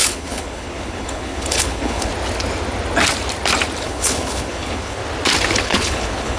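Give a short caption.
Dry sticks and branches snapping and cracking as they are broken by hand, with sticks clattering onto a pile; a scattered string of sharp cracks.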